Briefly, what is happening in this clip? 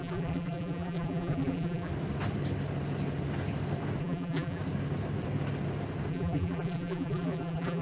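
Indesit IDC8T3 8 kg condenser tumble dryer running through its drying cycle: a steady low hum from the drum turning, with occasional light knocks.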